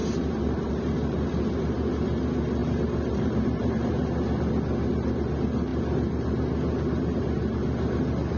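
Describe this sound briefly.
New Flyer XN40 city bus with its Cummins Westport ISL-G natural-gas inline-six engine running steadily.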